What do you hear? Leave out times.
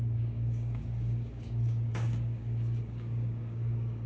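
A steady low hum that pulses slightly in level.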